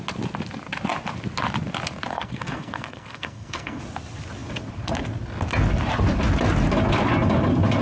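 A draft cross horse's hooves step on gravel in separate sharp clops. From about five seconds in they become louder, denser thuds and clatter as the horse walks up onto the floor of an aluminum stock trailer and loads.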